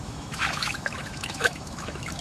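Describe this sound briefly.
Shallow water splashing and trickling as hands set a plastic bottle float down in it.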